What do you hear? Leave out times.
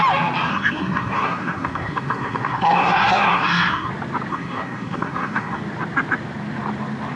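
Ducks and swans calling.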